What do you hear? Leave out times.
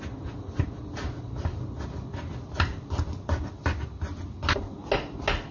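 A fork pricking a baked chocolate sponge cake in a glass baking dish.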